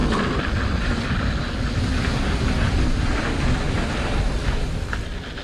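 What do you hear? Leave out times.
Mountain bike riding a dirt flow trail: a steady rush of wind on the microphone and tyre noise, with clicks and rattles from the bike over bumps.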